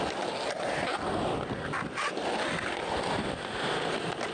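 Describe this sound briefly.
Skateboard wheels rolling over a concrete skatepark bowl in a continuous rumble, with several sharp clacks of the board and trucks knocking against the concrete.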